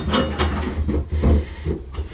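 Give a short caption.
Scattered knocks and handling noise.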